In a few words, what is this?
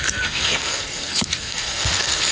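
scissors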